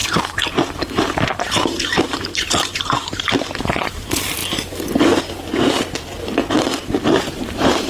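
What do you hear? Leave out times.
Someone chewing mouthfuls of crushed shaved ice close to the microphone: a dense, continuous run of sharp crunches and crackles.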